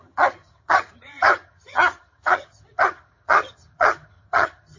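German shepherd barking in a steady, even rhythm of about two sharp barks a second at the decoy during bite-work training.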